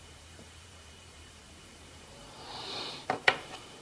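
A short scrape as the leather cardholder is handled with a small tool, then two sharp clicks close together.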